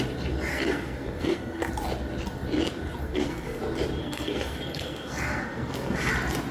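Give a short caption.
Biting into and chewing a crispy pumpkin-flower fritter (kumro phuler bora, fried in a rice-paste batter).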